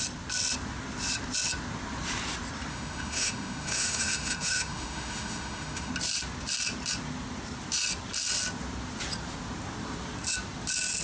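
Lead pencil sketching on the matte, white-underglazed surface of a bisque stoneware mug: short scratchy strokes in irregular clusters, with pauses between them.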